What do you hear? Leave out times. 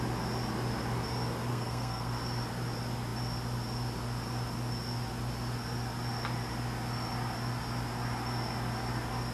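Steady background noise: a continuous high-pitched tone over a low steady hum.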